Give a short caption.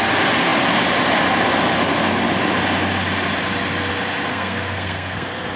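Diesel multiple-unit trains running at a station, in three abruptly cut sections. First a train moves off with a steady low engine drone and rumble that slowly fades. After the first cut another train's sound fades away.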